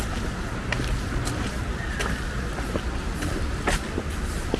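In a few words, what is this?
footsteps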